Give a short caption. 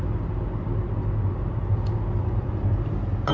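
Stainless steel shaving cup, bowl and brush knocking and clinking during shaving-foam preparation: a few sharp metallic clinks.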